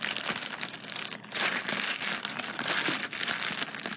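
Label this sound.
bag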